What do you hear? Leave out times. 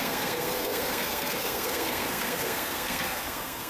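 A CC206 diesel-electric locomotive and its express passenger coaches running through the station at speed without stopping.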